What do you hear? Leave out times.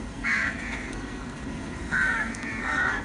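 Crows cawing again and again, often two or three calls in quick succession, over a steady low background hum.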